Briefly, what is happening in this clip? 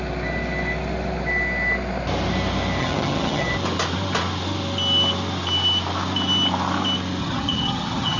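Skid steer loader's engine running steadily while it works a bale clamp.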